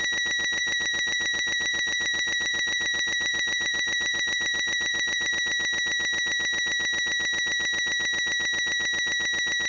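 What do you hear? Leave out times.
A boy's high-pitched squeak, looped into one unbroken, unchanging squeal at a single pitch with a fast, even flutter.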